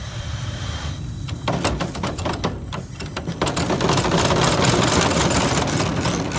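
1899 Locomobile steam carriage's two-cylinder steam engine running with the rear wheels jacked up off the ground, its chain drive and rear sprocket clattering in a rapid even rhythm. About three and a half seconds in, a loud hiss of steam swells up over the clatter and eases slightly near the end.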